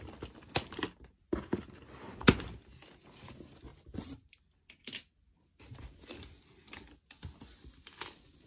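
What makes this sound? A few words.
cardboard box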